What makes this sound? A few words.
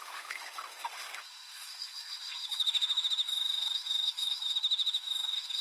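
stream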